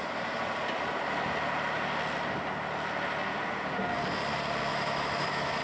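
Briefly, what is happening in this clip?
Tatra 815 UDS-114 telescopic excavator running steadily while its boom and bucket dig, the diesel engine and hydraulics working under load.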